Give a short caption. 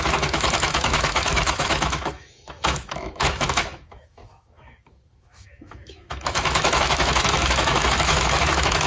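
48-pin Sentro knitting machine being hand-cranked, its plastic needles clattering rapidly as they ride round the cam track.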